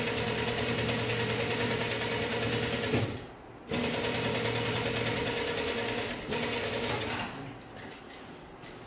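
Industrial single-needle lockstitch sewing machine stitching fabric with a rapid, even stitch rhythm. It stops briefly about three seconds in, runs again, then stops with about two seconds to go.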